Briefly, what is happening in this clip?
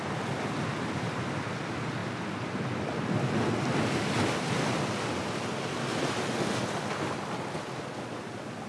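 Small ocean waves washing in over a rocky shore, foaming and draining around the rocks in a continuous rushing wash.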